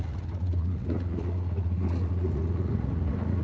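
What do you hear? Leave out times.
Auto-rickshaw's small engine running with a steady low drone while riding along a street, heard from inside the open cab, with passing street traffic.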